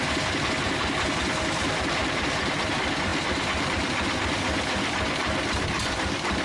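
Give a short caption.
Sawmill engine running steadily at constant speed, a dense fast pulsing with a thin steady tone on top.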